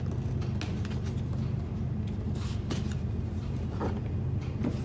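Box cutter slitting the seal on a cardboard phone box, with the box then handled: a few short scrapes and clicks over a low steady hum.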